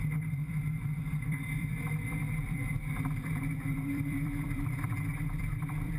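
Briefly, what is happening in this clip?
A rally car's 5.7-litre Hemi V8 running steadily at speed over sand, heard from inside the cockpit.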